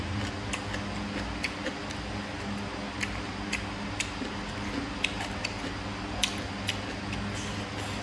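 A person chewing food close to the microphone: irregular sharp, crisp clicks of mouth and food sounds, with a short low hum near the start.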